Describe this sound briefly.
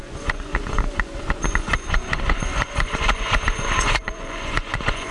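Bicycle rattling and clattering over a rough gravel trail, a dense run of sharp knocks from the frame and parts on the stones, with wind buffeting the microphone.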